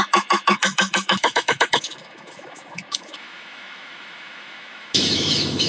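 A fast, even run of sharp clicks, about seven a second, that stops about two seconds in. Near silence follows, then from about five seconds in small birds chirp over a steady outdoor hiss.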